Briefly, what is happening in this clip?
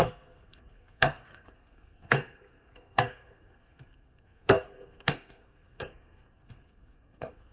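Wood being chopped with a blade.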